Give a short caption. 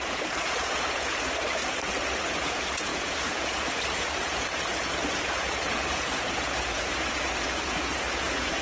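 Water rushing steadily through a breach in a beaver dam. A few short sharp knocks are scattered through it.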